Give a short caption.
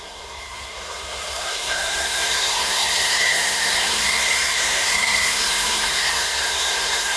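HPE ProLiant DL380 Gen9 server's cooling fans spinning up during power-on self-test.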